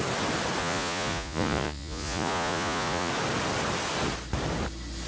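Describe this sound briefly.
CNC laser cutting machine cutting sheet steel.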